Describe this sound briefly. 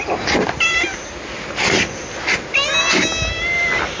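Cats meowing repeatedly, about four high-pitched meows, one drawn out and the last rising in pitch. A few short sharp taps come between the meows.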